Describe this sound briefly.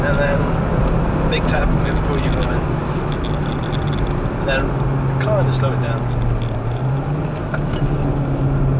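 Citroën DS3's 1.6-litre petrol four-cylinder engine, heard from inside the cabin, running hard at high revs under road and tyre noise.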